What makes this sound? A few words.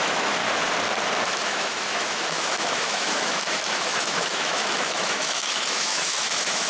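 river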